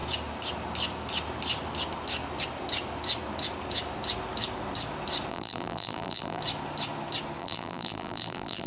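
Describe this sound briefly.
A small file rasping across the thin blade of a Victorinox keychain knife in quick, regular strokes, grinding the edge bevel from the spine side toward the edge.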